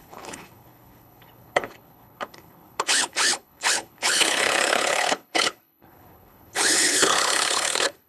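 DeWalt cordless driver driving screws into old redwood deck boards. It starts with a few quick trigger bursts, then comes two longer runs of about a second each, the motor whine rising as it spins up and then holding until it stops.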